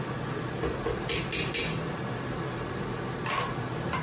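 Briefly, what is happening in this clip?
Kitchen clatter: a few sharp knocks of dishes or a cupboard door over a steady background hum.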